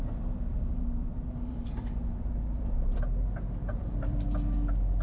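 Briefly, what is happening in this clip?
Scania P410 truck's diesel engine running, heard from inside the cab.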